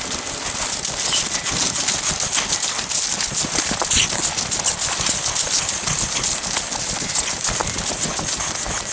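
Footsteps crunching through dry leaves and grass, with the rattle and clank of a deer cart loaded with metal tree stands being pulled over a rough trail: an uneven run of clicks and knocks, loudest around three to four seconds in.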